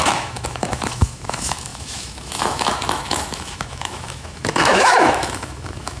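Shiny gold pouch crinkling and rustling as it is squeezed and turned in the hands. There are louder bursts at the start, about three seconds in and about five seconds in, with small clicks between.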